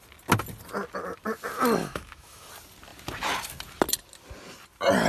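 Keys jangling, with clicks and knocks from a car's door and interior as someone climbs into the driver's seat. A short, loud pitched sound comes near the end.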